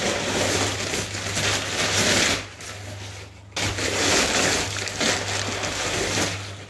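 Crumpled brown paper packing rustling and crackling as it is handled and pulled out of a cardboard box, in two stretches with a short pause about two and a half seconds in.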